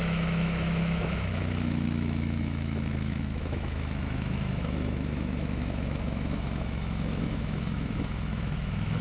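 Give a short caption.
Motorcycle engine running steadily while riding a gravel road.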